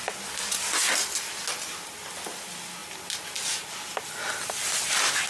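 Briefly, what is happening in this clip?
Soft rustling and handling noise with scattered small clicks and a few short breathy swells over the hiss of a handycam's built-in microphone.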